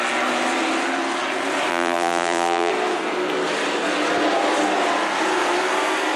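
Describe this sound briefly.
Several dirt-track race trucks running hard around the oval, their overlapping engine notes rising and falling as they accelerate and lift through the turns.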